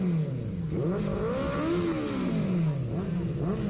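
Benelli 600i's inline-four engine being revved, its pitch climbing and falling back about twice in slow sweeps.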